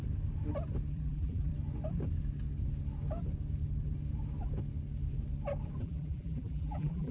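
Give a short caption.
Inside a car moving on a snow-covered road: a steady rumble of engine and tyres.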